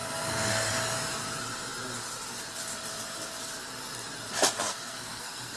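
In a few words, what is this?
vacuum cleaner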